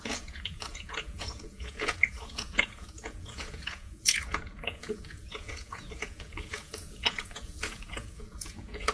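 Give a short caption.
Close-miked chewing and biting of cooked shrimp and imitation shrimp: a dense, irregular run of short mouth clicks and smacks.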